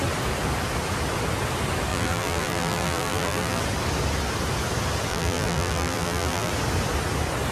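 Steady, even rush of falling water from a waterfall, with no breaks.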